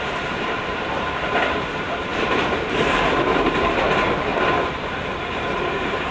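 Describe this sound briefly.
Interior running noise of a Keio 5000 series electric train car at speed: steady rumble with a constant high hum and regular clicks of the wheels over rail joints.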